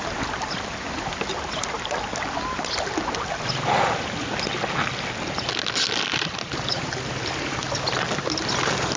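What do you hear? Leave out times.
Light taps and clatter of wooden utensils and food being handled around a pot of hot pot soup cooking over a wood fire, scattered through.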